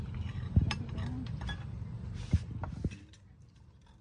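Chopsticks, spoons and ceramic bowls and plates clinking and knocking during a meal, a few sharp clicks. Under them runs a steady low engine hum that cuts off a little after three seconds in.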